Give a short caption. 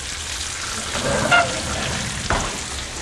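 Strips of bacon frying on an electric griddle: a steady sizzle with the fat crackling in small pops.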